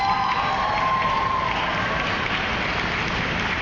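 Large audience in an arena applauding, with some cheering voices in the first second or so.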